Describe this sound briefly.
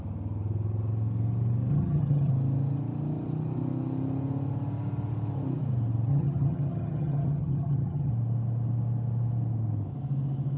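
Vehicle engine and road noise heard from inside the cab while driving.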